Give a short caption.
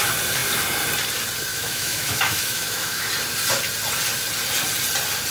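Kitchen tap running steadily over cut beef tripe in a plastic colander, the water splashing as hands turn the pieces to rinse them.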